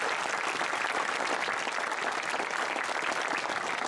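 A crowd of people applauding, with steady clapping throughout.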